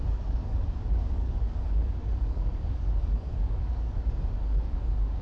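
A car driving along a road: a loud, steady low rumble of road and wind noise with no distinct engine note.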